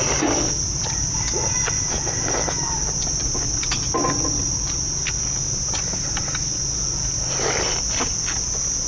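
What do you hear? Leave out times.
Steady high-pitched drone of insects in the surrounding garden.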